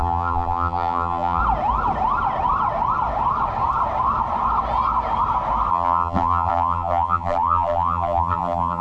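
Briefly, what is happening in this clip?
Emergency vehicle siren: a slow wail rising and falling.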